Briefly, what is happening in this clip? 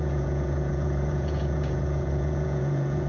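John Deere 1025R compact tractor's three-cylinder diesel engine running steadily at an even speed, close by.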